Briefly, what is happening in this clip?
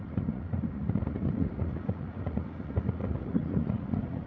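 Fireworks display heard from afar: a dense, continuous barrage of booms and crackles, the low thuds loudest.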